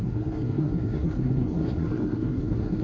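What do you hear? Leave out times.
Airliner cabin noise during landing: a steady, loud rumble of engines and airflow as the plane touches down and rolls along the runway.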